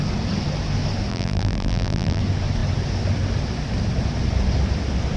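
Floodwater rushing steadily across a road, with wind buffeting the microphone as a low rumble.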